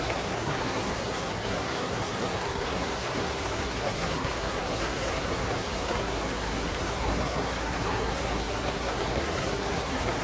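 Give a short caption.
Steady, even rushing noise like running water, unbroken throughout.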